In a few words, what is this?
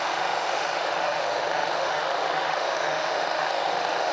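diesel truck engine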